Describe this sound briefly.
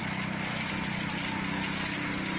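Billy Goat self-propelled core aerator's small engine running steadily at a constant speed while the machine drives its tines into hard-packed, dry lawn.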